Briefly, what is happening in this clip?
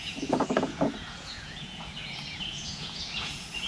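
Birds chirping in the background.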